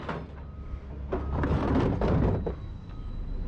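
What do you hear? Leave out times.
Clattering and thuds of curbside scrap being handled and loaded.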